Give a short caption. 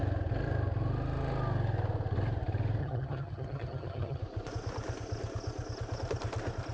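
Yamaha FZ25's air-cooled single-cylinder engine running steadily as the bike is ridden over a rough track.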